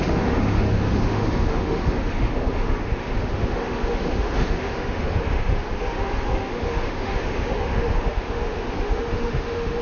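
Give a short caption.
Traffic noise heard from a moving bicycle in city traffic: a loud steady rumble with a droning engine hum from nearby vehicles.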